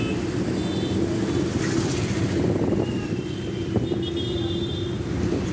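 City bus engine running steadily under way, heard from inside the cabin, with road and traffic noise around it. A few brief high-pitched tones sound about half a second in and again around the middle.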